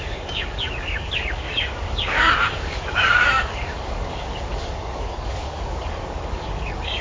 Lieyu Township, Kinmen County - Birds singing
Birds singing, Forest, Wind, Beside the lake
Zoom H2n MS +XY
福建省, Mainland - Taiwan Border, 4 November 2014